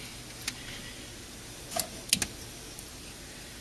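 Light clicks and taps of hands opening a 3D printer's enclosure and lifting a plastic print off the build plate: a single soft click under a second in, then a quick cluster of sharper clicks around two seconds in. A faint steady hum runs underneath.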